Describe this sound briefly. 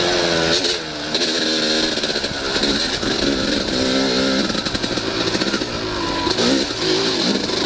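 1998 Yamaha YZ250 two-stroke dirt bike engine being ridden hard, its pitch rising and falling with the throttle.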